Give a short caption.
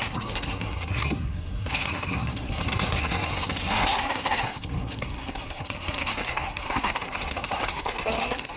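Mountain bike riding fast down a rough gravel and dirt trail: tyres crunching over loose stones, with a constant rattle and clatter from the bike over the bumps.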